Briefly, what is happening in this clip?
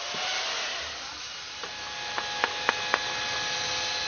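Electric chainsaw running steadily, cutting into a wooden log.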